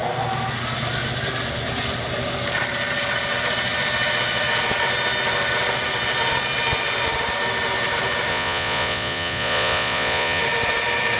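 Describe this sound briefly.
Bandsaw running with its blade cutting a long, shallow scarf bevel along a wooden chine strip held in a jig.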